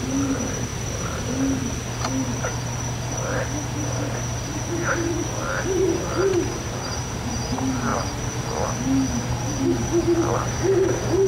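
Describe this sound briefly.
An owl hooting.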